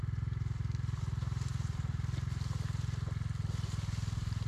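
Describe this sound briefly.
Dirt bike engine idling with a low, steady rumble while the bike is walked by hand.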